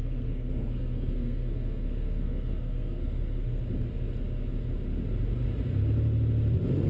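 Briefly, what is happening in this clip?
Car engine heard from inside the cabin.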